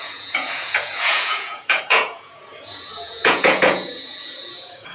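Scissors snipping through a cotton sock, a few separate sharp clicks, then the metal scissors set down on a wooden table: three knocks close together about three and a half seconds in, the loudest sound.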